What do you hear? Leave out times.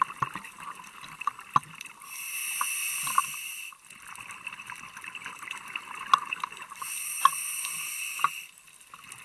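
Scuba diver breathing through a regulator underwater.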